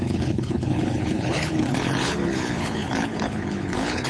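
Drag-race motorcycles with open racing exhausts being revved hard, several engines at once, their pitch rising and falling again and again as the throttles are blipped.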